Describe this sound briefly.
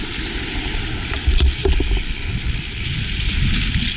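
Mountain bike rolling along a dirt singletrack: steady tyre and rushing-air noise, with frequent sharp clicks and rattles from the bike as it rides over bumps and roots.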